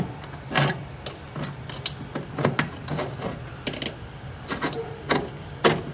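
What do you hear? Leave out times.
Steel pivot bolt of an Opel GT's upper control arm being worked out of its sleeve by hand: a dozen or so irregular light metallic clicks and clinks, some with a faint ring.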